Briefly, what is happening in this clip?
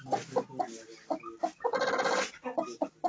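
Chicken clucking in a quick run of short notes.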